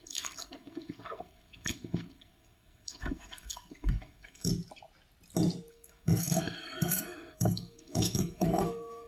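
A person slurping and chewing a mouthful of instant ramen noodles, in irregular wet bursts, with a metal fork clinking against a glass bowl several times in the second half.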